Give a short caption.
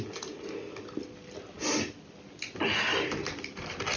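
Cooked crab leg shells cracking and snapping as they are broken apart by hand, a run of irregular sharp clicks and crackles.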